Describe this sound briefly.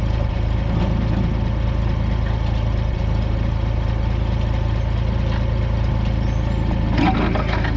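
Farmall 560 tractor's six-cylinder engine running steadily at idle.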